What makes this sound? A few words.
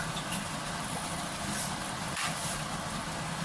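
frying pan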